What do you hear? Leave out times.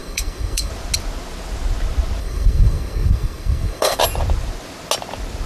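Thin dry twigs snapped by hand.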